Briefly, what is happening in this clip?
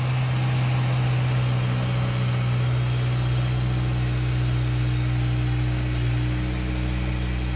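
Small crawler bulldozer's diesel engine running steadily under load as the blade pushes a heap of loose dirt.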